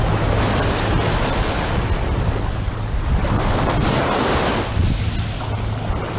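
Small surf washing up a sandy beach, with wind on the microphone; a wave rushes in louder about three and a half seconds in.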